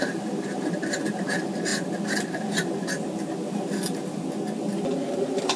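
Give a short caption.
Large light bulbs being handled and screwed into their sockets: faint light scraping and small clicks over a low steady room hum.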